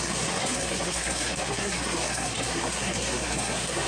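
Water pouring steadily from a hang-on-back aquarium filter's two waterfall outlets and splashing into the tank, over a steady low hum.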